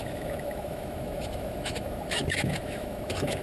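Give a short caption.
Knocks and scrapes from an angler moving about in a small boat while fighting a fish on a bent spinning rod, over a steady low rumble.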